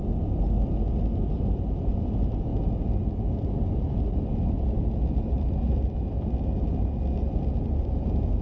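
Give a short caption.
Airbus A320 cabin noise while taxiing: a steady low rumble from the engines and rolling gear, with a faint steady high whine over it.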